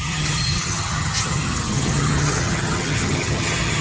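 A motor engine running steadily: a low hum under a broad hiss.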